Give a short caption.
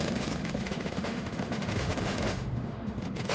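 Paper takeout bag rustling and crinkling as food is taken out of it, with scattered sharp crackles of paper.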